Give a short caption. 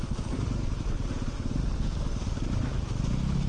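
Hero XPulse 200 dirt bike's single-cylinder engine running as it rides a rough, leaf-strewn trail, heard from the rider's helmet camera with heavy wind rumble.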